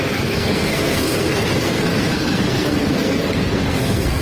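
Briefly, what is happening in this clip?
Double-stack intermodal container cars of a CSX freight train rolling past: a steady rumble of steel wheels on the rails, with faint high-pitched wheel squeals coming and going.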